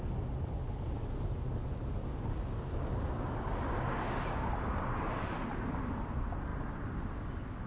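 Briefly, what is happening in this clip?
Car driving on city streets: steady low rumble of road and wind noise.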